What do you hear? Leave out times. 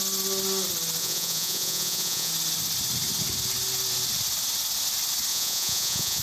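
An outdoor human-figure sculpture humming a slow, wordless tune in a low voice.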